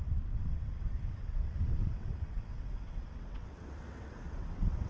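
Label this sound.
traffic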